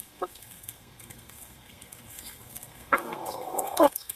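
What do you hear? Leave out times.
Easter Egger hens pecking at black oil sunflower seeds: scattered quick sharp taps of beaks on seed and ground. Now and then there are soft clucks.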